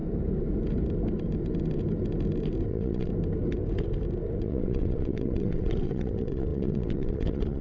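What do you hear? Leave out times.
Riding noise picked up by a camera on a moving bicycle: a steady, loud low rush of wind on the microphone and tyres rolling on asphalt, with frequent small clicks and rattles from the bike and mount.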